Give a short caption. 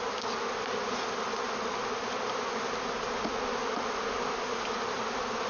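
Honeybees buzzing steadily in a dense hum over an open hive, with a few faint ticks.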